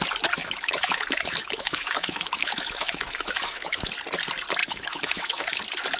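Rottweiler drinking from a running water pipe: a steady stream of water splashing and splattering off its mouth onto the floor, with dense, irregular wet splats throughout.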